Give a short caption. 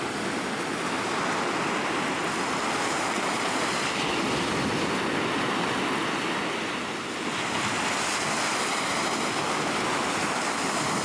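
Surf breaking on the shore.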